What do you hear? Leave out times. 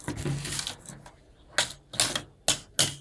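Bicycle freewheel ratchet wrench clicking in irregular runs as its pipe handle is swung back and forth, with knocks of metal being handled.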